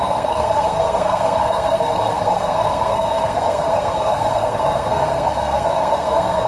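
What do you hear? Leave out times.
Aluminium bar-shaped fidget spinner spinning freely on its bearing, a steady whir that holds the same pitch and level throughout.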